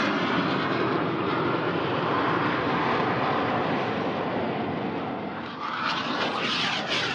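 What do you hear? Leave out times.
Aermacchi MB-339 jet trainers flying past, a loud steady jet sound with sweeping shifts in pitch as they pass.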